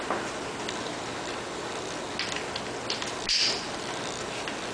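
Hardened steel jaw being slid by hand into a 3-jaw scroll chuck: a few faint metal ticks, then one sharp metallic click about three and a half seconds in as the jaw catches the scroll.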